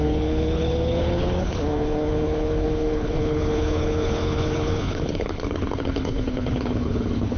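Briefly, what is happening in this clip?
Honda NC 750's parallel-twin engine pulling up through the revs.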